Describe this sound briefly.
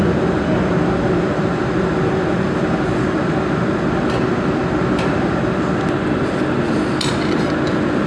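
Handheld YAG laser welding head firing pulses onto a steel joint.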